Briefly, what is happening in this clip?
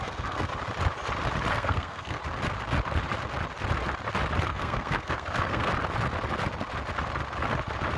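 Train running at speed, heard from an open door: a steady rumble of wheels on rails with irregular knocks, and wind buffeting the microphone.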